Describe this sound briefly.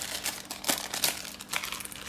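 Clear plastic film wrapper crinkling as processed cheese slices are peeled out of it by hand, in a run of irregular crackles.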